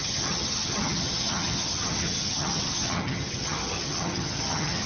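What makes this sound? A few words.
basketball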